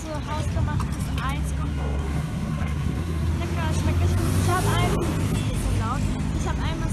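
Roadside street sound: a steady low rumble of traffic with people talking close by, the traffic swelling briefly about four and a half seconds in as a vehicle goes past.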